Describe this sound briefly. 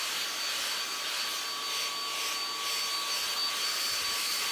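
Handheld hair dryer running steadily: a constant rush of blown air with a high, even motor whine.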